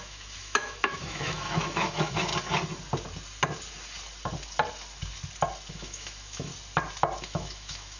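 Crushed, skin-on garlic cloves and curry leaves sizzling in hot oil in a frying pan, stirred with a wooden spatula that taps and scrapes against the pan about once or twice a second.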